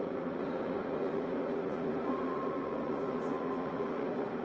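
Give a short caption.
Steady whir and hum of LGB large-scale model trains running on the layout.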